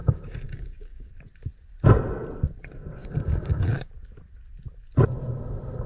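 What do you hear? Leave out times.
Underwater sound picked up by a GoPro in its waterproof housing: scattered crackling clicks.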